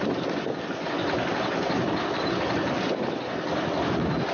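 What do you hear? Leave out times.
Wind buffeting the microphone on a boat at sea: an uneven rushing noise that swells and eases in gusts.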